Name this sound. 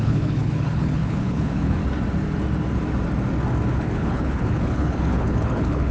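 vehicle engines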